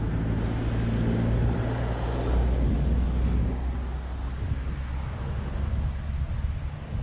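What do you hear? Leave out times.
Wind rumbling on the camera microphone while cycling, with road and tyre noise under it.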